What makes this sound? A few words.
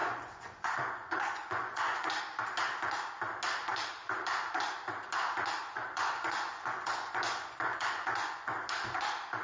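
table tennis ball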